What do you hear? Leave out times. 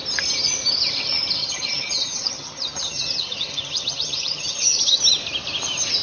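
Several small birds chirping and trilling at once in a continuous chorus of quick, overlapping high notes.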